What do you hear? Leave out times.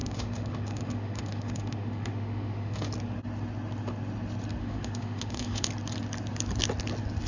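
Plastic packaging crinkling and tearing, with scattered clicks and knocks, as a DVD is unwrapped and handled.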